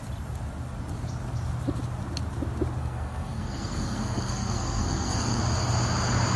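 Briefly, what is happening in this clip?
Low engine hum of a motor vehicle growing steadily louder as it approaches.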